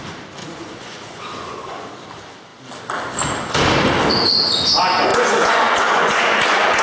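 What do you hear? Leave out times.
Table tennis ball clicking sharply off the paddles and the table in rallies, the clicks coming in quick runs. Over long stretches it is covered by loud, mixed voices and crowd noise.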